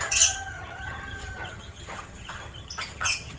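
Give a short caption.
Birds chirping: many short calls throughout, with a few sharp clicks.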